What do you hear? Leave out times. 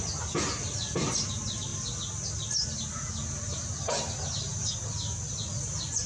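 Small birds chirping over a steady low hum.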